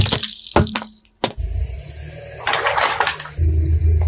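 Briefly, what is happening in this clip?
Brittle objects cracking and breaking as a car tyre rolls over them, in a run of short clips that cut off suddenly several times.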